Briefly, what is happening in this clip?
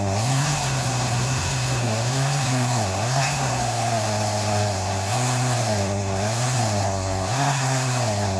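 Two-stroke chainsaw cutting wood.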